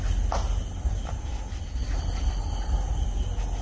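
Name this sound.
insects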